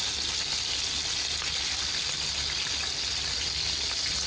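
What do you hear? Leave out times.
Marinated tuna steaks sizzling as they fry in hot oil in a frying pan.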